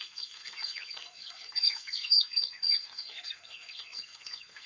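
A flock of young chickens and small chicks peeping continuously: many short, high, falling chirps overlapping, with one louder call a little past two seconds in.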